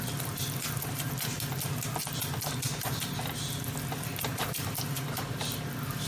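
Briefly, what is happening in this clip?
Hot sugar syrup in a saucepan, stirred with a silicone spatula.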